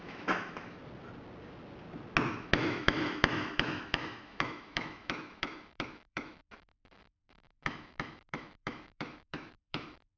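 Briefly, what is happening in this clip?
Hammer blows on a tool set against the lip of the old pinion seal on a Jeep Liberty's rear differential, driving the seal out. There are a few scattered metallic knocks.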